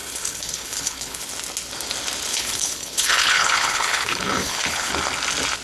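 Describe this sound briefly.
Beaten egg sizzling in an oiled square rolled-omelette pan, the sizzle swelling each time a fresh portion of egg is poured in or the omelette is rolled.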